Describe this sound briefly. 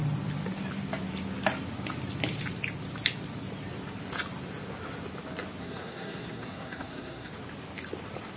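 Close-miked eating by hand: soft chewing and mouth clicks of rice and curry, with small wet squishes of fingers mixing rice on the plate.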